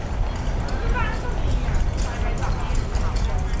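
Footsteps on a paved street in a regular walking rhythm, over a steady low rumble of street noise, with indistinct voices nearby.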